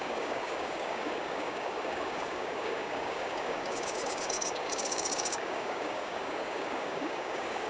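Shallow, rocky mountain river running over stones: a steady rush of water. About four seconds in comes a brief high, rapid trill lasting about a second and a half.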